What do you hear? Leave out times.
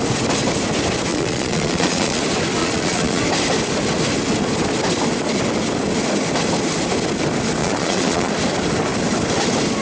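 State Railway of Thailand express passenger train running, heard from an open carriage window: steady wheel-and-rail noise with wind.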